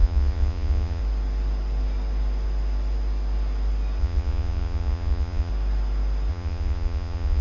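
Steady low electrical hum and hiss of the recording's background noise, with a faint thin high whine over it. No distinct sound stands out.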